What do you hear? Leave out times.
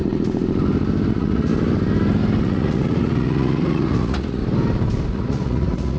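Cruiser motorcycle engine accelerating away from a stop.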